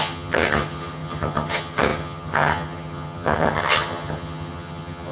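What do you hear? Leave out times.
A plastic mandoline slicer and vegetables being handled on a wooden table: irregular clicks and knocks, some in quick clusters, over a faint steady high tone.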